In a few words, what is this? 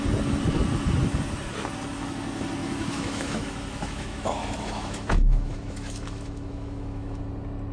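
minivan engine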